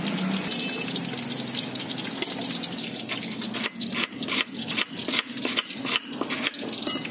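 Metal knife blade scraping and tapping on a ceramic plate, crushing salt and seasoning. From about halfway in, it becomes a run of sharp taps, about three a second, then stops abruptly near the end.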